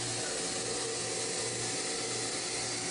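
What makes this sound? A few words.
faucet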